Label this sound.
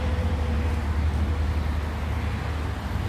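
river and traffic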